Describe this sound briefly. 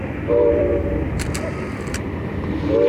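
Steam locomotive whistle sounding a chord of several notes: a long blast, a short one.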